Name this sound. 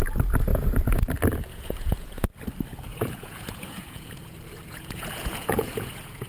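water splashing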